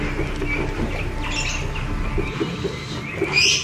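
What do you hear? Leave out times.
Lovebirds chattering.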